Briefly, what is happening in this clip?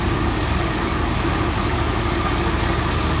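Universal U445 tractor's diesel engine running steadily while pushing a pile of paddy grain with a front blade.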